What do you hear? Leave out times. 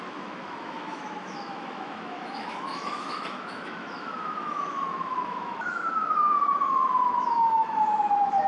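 Emergency vehicle siren going past: a wail that falls, rises and falls again.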